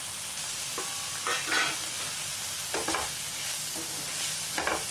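Chopped banana flower, onion and spices sizzling in oil in a nonstick pan, with a wooden spatula scraping through them in four strokes a second and a half to two seconds apart.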